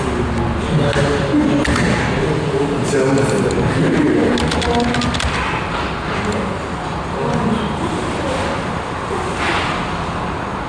ESAD.CR, Portugal - Biblioteca ESAD - Sala de Informática
Recorded with TASCAM DR40